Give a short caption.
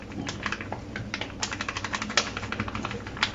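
Plastic flour bag crinkling and crackling in the hands as flour is shaken out of it into a stainless steel bowl, in irregular runs of quick small crackles.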